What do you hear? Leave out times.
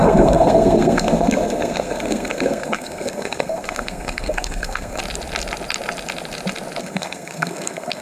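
Underwater audio.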